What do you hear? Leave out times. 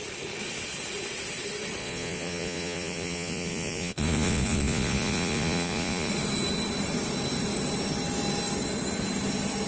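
Boeing 737-800's CFM56-7B turbofan engines running steadily.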